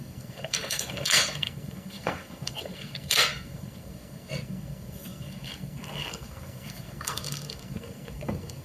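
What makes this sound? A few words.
drone frame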